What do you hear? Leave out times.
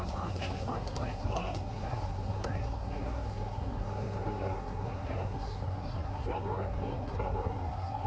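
Engine of a small utility vehicle (a 'gator'-type side-by-side) running steadily while driving along a rough trail, with occasional brief knocks and rattles from the ride.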